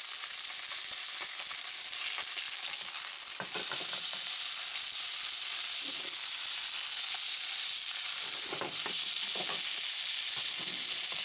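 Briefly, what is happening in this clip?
Scored pork belly strip sizzling and spitting in hot fat in a nonstick frying pan.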